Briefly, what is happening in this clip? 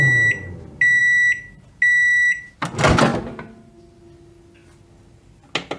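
Microwave oven finishing its cycle.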